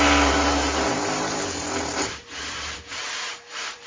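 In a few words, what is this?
power drill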